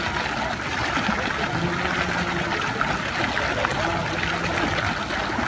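Fountain jets splashing into a pool: a soft, steady rush of falling water.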